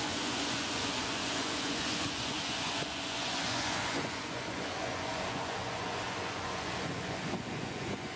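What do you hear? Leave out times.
Steady whir and hum from JR Freight EF210 electric locomotives standing at a platform with their cooling blowers running.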